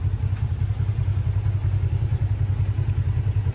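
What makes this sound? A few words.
UTV engine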